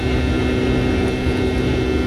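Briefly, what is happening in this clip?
Jet airliner engines heard from inside the passenger cabin: a steady drone with a few constant humming and whining tones over it.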